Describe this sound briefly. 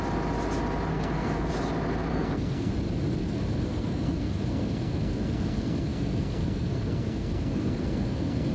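Steady airliner cabin noise, cut into several shots.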